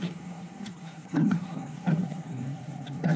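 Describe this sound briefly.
About four sharp knocks and clunks on the hull and deck of an aluminum boat while a landing net is handled to land a fish, over a steady low hum. The first knock is the loudest.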